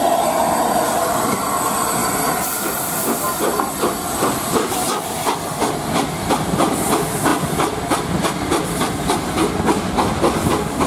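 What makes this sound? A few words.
steam train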